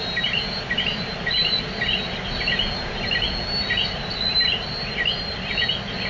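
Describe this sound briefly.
Tropical night chorus of calling insects and frogs.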